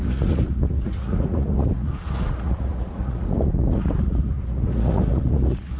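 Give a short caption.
Footsteps of a person walking over woodland ground, with irregular crunches and snaps.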